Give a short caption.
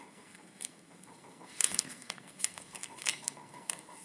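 Irregular crinkling and sharp crackles of a baking-powder sachet being shaken out and of plastic gloves, while margarine and flour are worked together by hand.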